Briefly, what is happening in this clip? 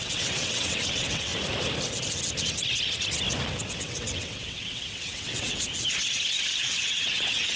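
A flock of budgerigars chattering, a dense, continuous high twittering with brief lulls.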